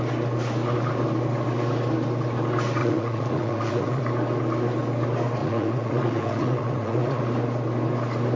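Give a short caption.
Steady hum of laundry machines running, with a few faint rustles and knocks as clothes are shifted around inside a machine to even out the load.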